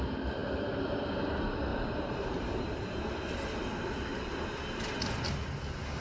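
Belgian Coast Tram (Kusttram), an articulated low-floor electric tram, passing close by: a loud, steady rumble of wheels on rails with a steady high whine over it, starting abruptly a moment in.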